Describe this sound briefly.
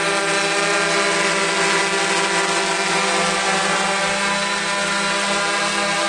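Tarot 650 Sport multirotor's Gartt 330 kV motors and propellers humming as it hovers: a steady drone of several tones whose pitch drifts up and down as the motors hold position.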